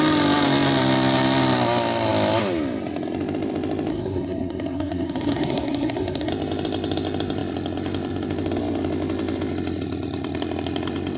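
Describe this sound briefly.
Ogawa 12-inch two-stroke chainsaw idling.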